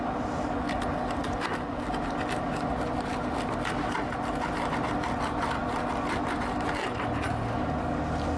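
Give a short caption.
A steady mechanical hum, with a few sharp clicks and light knocks now and then.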